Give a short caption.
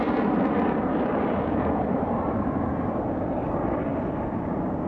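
Jet noise of Blue Angels F/A-18 Hornets flying low overhead: loud.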